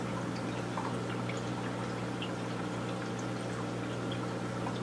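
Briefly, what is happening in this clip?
A running aquarium, heard faintly: a steady low hum with scattered small ticks and drips of water.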